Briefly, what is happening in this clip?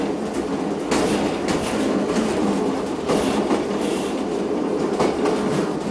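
Train running along the track: a steady rumble with irregular sharp clicks of the wheels passing over rail joints and points.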